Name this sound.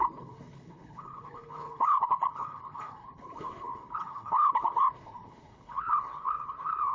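zebra dove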